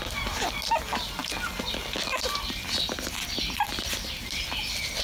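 Rottweiler puppies nursing: a run of wet suckling clicks and smacks, with a few short, high squeaks.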